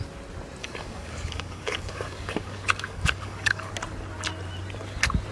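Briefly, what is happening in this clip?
A person chewing a mouthful of cooked pork, with irregular sharp clicks of lips and teeth.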